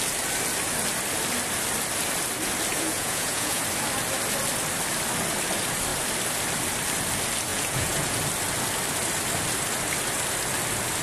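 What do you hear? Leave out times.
Heavy rain falling steadily onto wet ground and puddles, an even, unbroken hiss.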